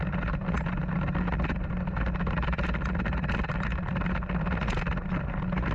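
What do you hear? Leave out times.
Bicycle tyres rolling over loose gravel, a steady crunching hiss with small scattered ticks, under a constant low rumble of wind buffeting the camera's microphone.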